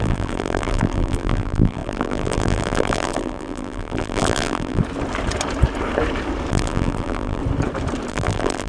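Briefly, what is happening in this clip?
Mountain bike rattling and knocking over a rough dirt trail, with tyres running on dirt and leaves and wind rumbling on the microphone.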